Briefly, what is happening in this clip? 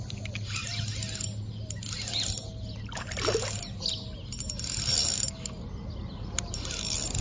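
Spinning reel being cranked to retrieve line.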